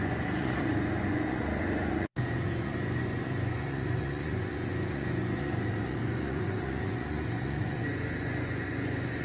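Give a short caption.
Electric wool-carding machine running steadily as raw wool is fed in to be fluffed.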